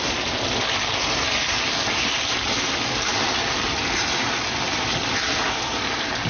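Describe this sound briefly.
Food frying in a pan: a steady sizzle with frequent sharp pops and crackles.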